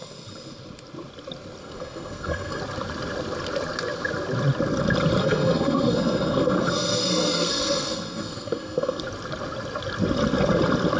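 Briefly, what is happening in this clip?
Scuba diver breathing through a regulator underwater: a short hiss on each inhale.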